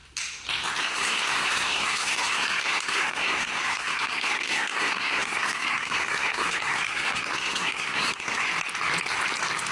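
Concert audience applauding: after about a second of near silence, dense clapping breaks out all at once and carries on evenly.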